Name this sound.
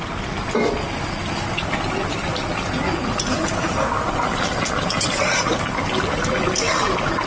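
simmering curry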